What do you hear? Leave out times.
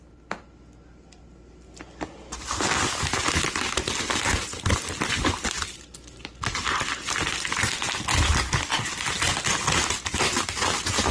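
A padded paper mailer envelope being torn open and crumpled by hand.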